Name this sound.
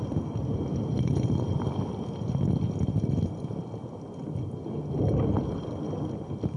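sailboat water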